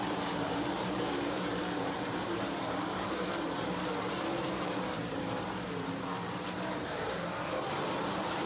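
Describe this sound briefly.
A field of 410 sprint cars racing on a dirt oval: several methanol-burning 410-cubic-inch V8s running hard together, their pitch wavering up and down as cars pass.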